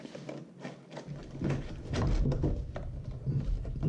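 Cardboard Lego Star Wars advent calendar box being handled as its perforated door is pushed and torn open: a run of crackling, rustling and clicks that starts about a second in and is loudest in the middle.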